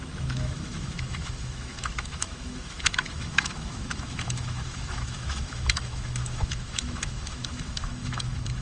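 Irregular light clicks and rattles of wiring and plastic connectors being handled and pushed into an e-bike's downtube controller housing, with a few sharper clicks about two and a half and five and a half seconds in, over a low steady hum.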